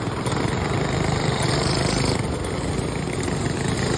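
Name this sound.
go-kart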